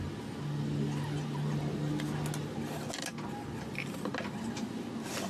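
Plywood pieces knocked against a wooden workbench as they are set in place: a few sharp taps about three and four seconds in. Behind them is a steady low hum that stops about two and a half seconds in, and a rising-and-falling engine-like note near the end.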